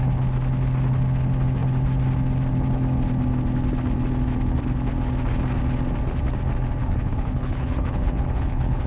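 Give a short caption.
Mercury outboard motor running at planing speed, a steady drone with the rush of the wake.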